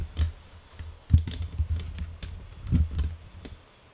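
Epson EcoTank inkjet printer mechanism working: irregular clicks and knocks over a low motor hum that dies away near the end.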